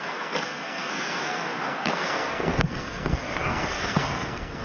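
Ice hockey play on the rink: a steady hiss of skate blades scraping the ice, with a few sharp stick-and-puck clacks a little past halfway.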